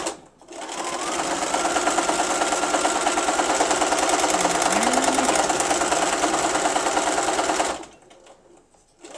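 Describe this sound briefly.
Domestic sewing machine free-motion stitching at speed, running in three spells.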